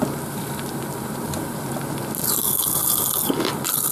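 Strawberry popping candy crackling in a mouth: a faint fizzing crackle with a few sharp little pops, starting a little past halfway after a near-silent first half.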